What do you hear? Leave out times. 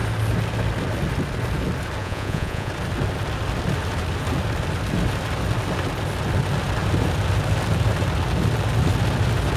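Car driving on a wet dirt road in rain, heard from inside the cabin: a steady engine hum under tyre and rain noise.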